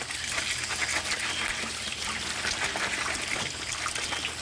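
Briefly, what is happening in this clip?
Water trickling from a tap while freshly dug potatoes are handled and rubbed clean, with many small knocks and scrapes.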